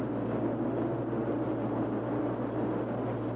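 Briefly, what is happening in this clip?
Steady rushing outdoor background noise, without speech, over a constant low hum.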